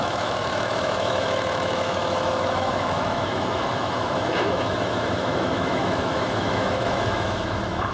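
Audi 2.5 TDI AKE V6 turbodiesel running steadily at raised revs, about 3000 rpm. There is one short knock about four seconds in, and the sound drops slightly in level near the end.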